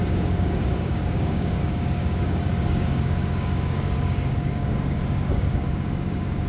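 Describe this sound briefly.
Limited express Hamakaze diesel train under way, heard from inside the passenger cabin: a steady, loud low engine and running drone with a thin whine above it.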